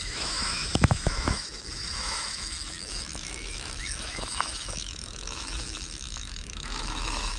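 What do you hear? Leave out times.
Spinning fishing reel being handled and cranked, with mechanical clicking and rattling from its gears.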